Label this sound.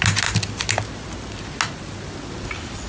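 handling noise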